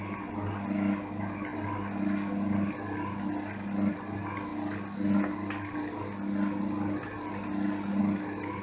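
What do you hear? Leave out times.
Kitchen stand mixer's electric motor running with the dough hook kneading stiff bread dough: a steady motor hum that wavers in loudness as the dough is worked.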